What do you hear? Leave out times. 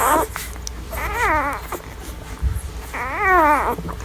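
Newborn English cream golden retriever puppies whimpering and squeaking while they nurse.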